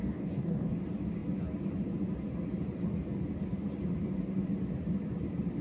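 Steady low rumble of an Airbus A320's cabin noise, its jet engines running at low power while the aircraft is on the ground, heard from inside the passenger cabin.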